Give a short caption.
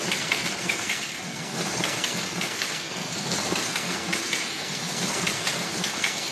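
Diesel-hauled passenger train approaching.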